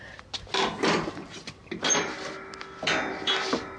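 Several irregular knocks and clatters with rustling between them, the sound of handling things up close.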